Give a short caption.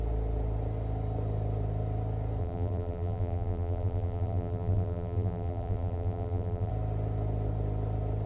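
2014 Subaru Forester XT's turbocharged 2.0-litre flat-four running steadily at idle through a new aftermarket exhaust: full system from the downpipe, centre resonator and valved muffler.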